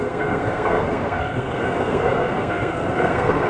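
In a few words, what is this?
level crossing, train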